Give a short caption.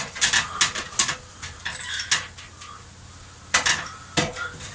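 Scattered metallic clinks and knocks, a dozen or so at uneven intervals, from someone moving on an aluminium ladder and handling tools and fittings.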